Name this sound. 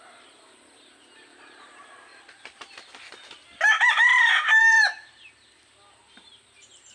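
rooster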